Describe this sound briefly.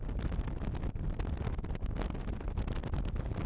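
Steady, loud rush of wind on the microphone of a camera riding in a moving car, with the car's running noise under it.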